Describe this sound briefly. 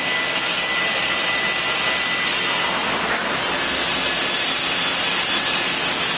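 Automated plywood cutting and stacking line running: a steady machine din over a low hum.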